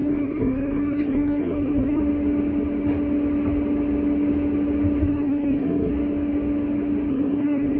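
Steady electrical hum at one constant pitch inside an LVS-86 tram car, from the tram's onboard electrical equipment, over a low background rumble.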